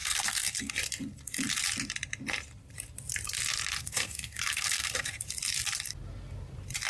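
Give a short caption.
Soft red clay balls with a hard, glossy dried shell being cracked and squeezed by hand.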